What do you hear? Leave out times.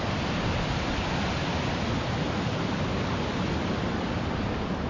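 Rushing water of a rocky stream and small waterfall, a steady even roar.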